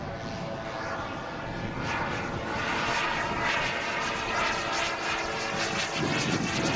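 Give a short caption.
Large radio-controlled model jet, a scale de Havilland Vampire, flying past with a steady engine note.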